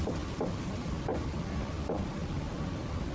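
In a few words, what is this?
knock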